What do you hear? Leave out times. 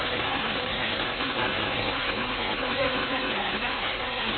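Steady electrical hiss with a faint, unchanging hum of several steady tones from the sewer inspection camera's recording system. No distinct sound events.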